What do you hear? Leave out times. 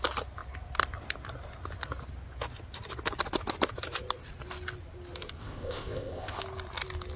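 Close-up eating sounds: chewing and crunching, with many sharp clicks of a wooden spoon scraping and tapping in a ration pouch.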